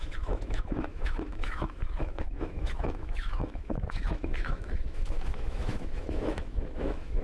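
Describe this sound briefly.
Close-miked crunching of shaved ice being bitten and chewed: a dense, continuous run of crisp crackles and crunches.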